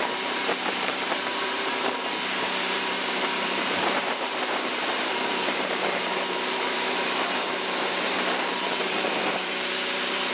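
Motorboat engine running at a steady pitch while under way, with wind noise on the microphone. It gets louder near the end.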